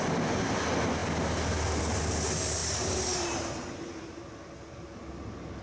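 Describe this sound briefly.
Metro-North push-pull train led by a Bombardier Shoreliner cab car sounding its horn as it approaches.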